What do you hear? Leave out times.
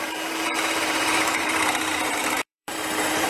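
Electric hand mixer with twin wire beaters whisking eggs and sugar in a glass bowl.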